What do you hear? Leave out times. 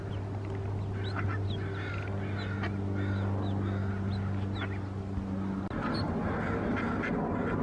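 A brood of mallard ducklings peeping, with many short, high calls overlapping, over a steady low hum.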